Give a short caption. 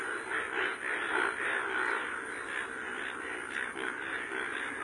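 A dense chorus of breeding Indian bullfrogs, the males turned bright yellow for the monsoon, calling all at once from floodwater. The chorus is loud and continuous, with many overlapping croaks.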